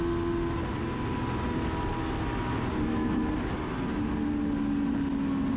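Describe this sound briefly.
Dwarf race car's engine heard from inside the cockpit, running hard around the oval.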